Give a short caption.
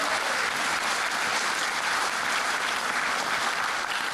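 An audience applauding.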